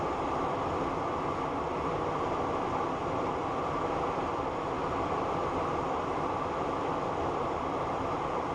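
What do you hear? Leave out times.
Steady in-flight cockpit noise of a Cessna Citation Encore twin-engine business jet: an even, unchanging rush of airflow and engine noise.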